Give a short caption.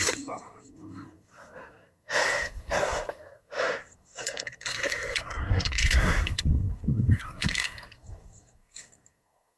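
A rock climber's hard breathing under strain on a strenuous overhanging route: sharp gasps and forceful exhalations in short, irregular bursts with pauses between, and a couple of low rumbles.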